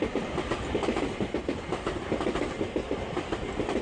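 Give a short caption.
Nankai 8300 series electric train pulling away.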